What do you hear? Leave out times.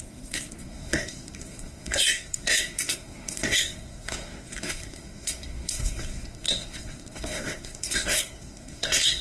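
Two metal forks pulling apart smoked pork on a ceramic plate: irregular clinks and scrapes of the tines against the plate.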